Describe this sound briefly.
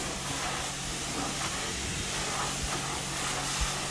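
Self-serve car wash high-pressure wand spraying water at about 3,000 psi, a loud steady hiss with a low hum underneath.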